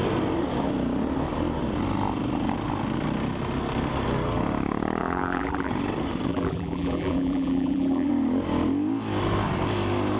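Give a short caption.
Off-road enduro motorcycle engine under way on a dirt trail, revving up and down continuously as the throttle is worked.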